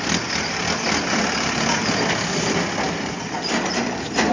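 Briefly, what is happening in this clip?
Diesel engine of a JCB 3DX backhoe loader running steadily close by with an even low hum.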